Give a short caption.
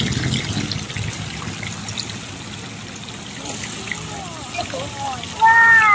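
Water trickling steadily at a koi pond.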